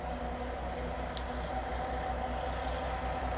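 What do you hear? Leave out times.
Diesel locomotive hauling a train as it approaches: its engine runs with a steady low throb that grows gradually louder as it comes closer.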